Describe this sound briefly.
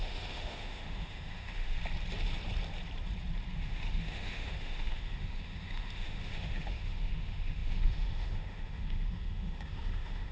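Small waves washing and lapping against the rocks of a stone jetty, a steady rushing of water.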